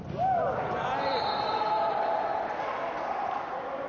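Indoor futsal in play: the ball and players' shoes on the hard court, with players' calls, echoing in a sports hall. It gets louder about half a second in.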